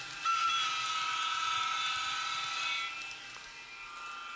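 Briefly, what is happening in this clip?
Atlas N scale NJ Transit ALP electric locomotive's DCC sound decoder sounding its horn through the model's small speaker.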